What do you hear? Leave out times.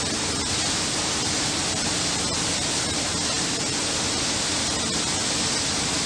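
Steady loud rush of a motor boat's churning wake water together with the steady low hum of its engines, unchanging throughout.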